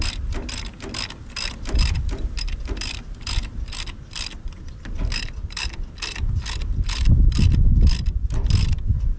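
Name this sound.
ratchet spanner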